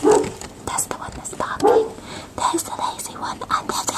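Soft whispering close to the microphone, with two short dog barks about a second and a half apart and fainter yelps after them.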